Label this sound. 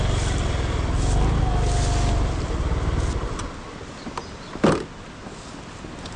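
vehicle engine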